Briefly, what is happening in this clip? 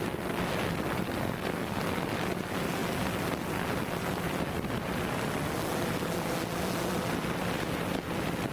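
DJI quadcopter's electric motors and propellers buzzing steadily in flight, with wind noise on the microphone.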